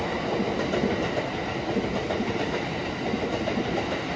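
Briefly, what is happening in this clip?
Kintetsu electric commuter train running through a level crossing, wheels clacking over the rail joints, while the crossing's warning bell rings without a break.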